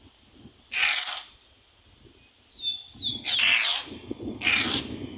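Whistling heron calling: three loud short calls, about half a second in, three and a half seconds in and four and a half seconds in, with high whistles falling in pitch just before the second call.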